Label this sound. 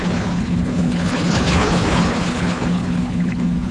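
ocean waves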